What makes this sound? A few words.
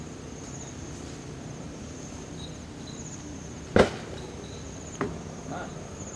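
insect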